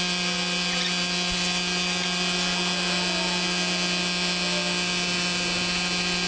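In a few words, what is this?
air compressor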